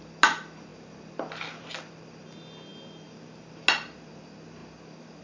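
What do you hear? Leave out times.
Metal spoon clinking against a glass baking dish while spreading cream.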